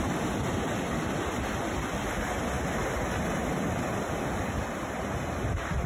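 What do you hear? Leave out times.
Ocean surf breaking and washing up the sand in a steady rush, with wind bumping the microphone a few times.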